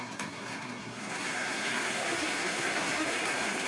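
Oliver 10063 floor drill press running, its 1-1/2 HP motor humming steadily; about a second in, the bit starts boring into a block of wood and a cutting hiss rises over the hum and holds.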